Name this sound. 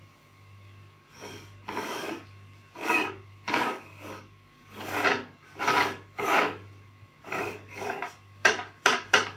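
toy tractor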